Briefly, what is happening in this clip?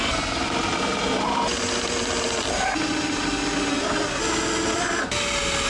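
Cordless drill boring pilot holes into softwood timber, its motor whine shifting in pitch as the trigger and the load change.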